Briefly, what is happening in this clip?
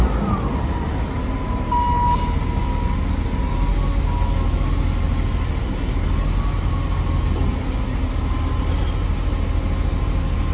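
A heavy vehicle's engine running steadily with a low rumble, with a thin steady whine over it for most of the time.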